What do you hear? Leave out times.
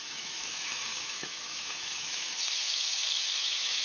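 Scallops searing in a hot frying pan.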